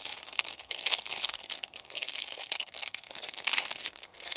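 A small packaging wrapper crinkling and rustling in the hands as it is opened; the crackle stops just before the end.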